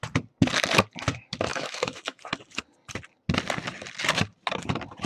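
Foil trading-card pack wrappers crinkling and rustling against the cardboard box as packs are lifted out and handled, in irregular bursts with short pauses.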